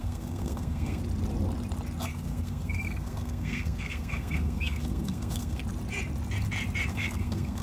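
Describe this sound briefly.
A flock of Muscovy ducks and mallard hens feeding, giving short quacking calls in quick series of three to five, with a few sharp clicks. A steady low hum runs underneath.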